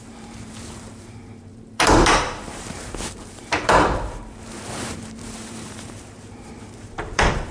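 Hotel closet doors being pushed shut: three knocks, about one and a half, three and a half and seven seconds in, the first the loudest.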